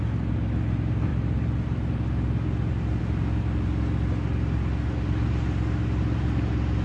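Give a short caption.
Steady low hum of a bass boat's bow-mounted electric trolling motor running, holding the boat in position.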